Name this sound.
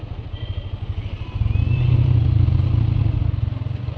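motorcycle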